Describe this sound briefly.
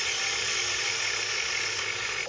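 Diecast Masters 1:20 CAT 330D L RC excavator whirring steadily as its boom and bucket work a scoop of gravel: a high-pitched mechanical whine with several steady tones.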